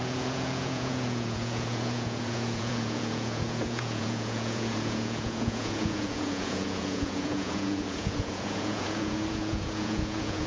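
Jet ski engine running under way, its pitch dipping a little about a second in and rising again a few seconds later, with water spray and wind rushing past the microphone.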